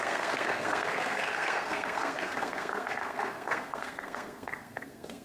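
Audience applauding. The clapping thins out into scattered claps and dies away near the end.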